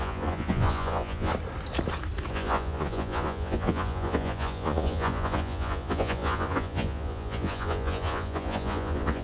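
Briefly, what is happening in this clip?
Footsteps crunching on packed snow at a steady walking pace, with a low rumble under them.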